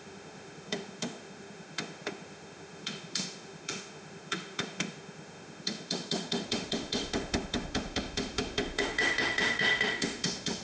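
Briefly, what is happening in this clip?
Hammer tapping a new grease seal into the hub of a brake rotor. A few scattered taps come first.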